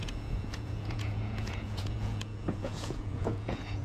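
A vehicle engine running with a steady low drone, with scattered light clicks and knocks over it.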